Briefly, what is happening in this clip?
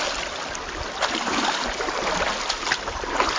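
A person wading through a shallow, stony river.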